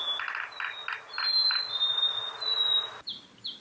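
A bird field recording played back: a sparrow's high, clear whistled notes, held level one after another, over a run of quick, uneven taps in the first two seconds that come further apart as they go. About three seconds in, the recording's background hiss drops away, leaving a few short chirps.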